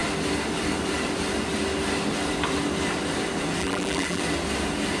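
Small drum coffee roaster running: the rotating drum tumbles the beans with a steady rattling rumble over the hum of its motor and fan. The beans are in the drying stage, turning white, with no cracking yet.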